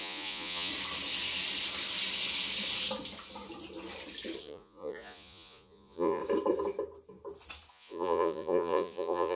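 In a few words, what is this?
water tap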